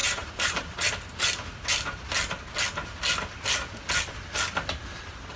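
Socket-set ratchet worked back and forth to tighten a bolt on the motorcycle's rear shock mounting. The pawl clicks in short runs, about two a second.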